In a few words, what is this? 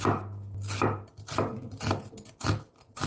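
knife chopping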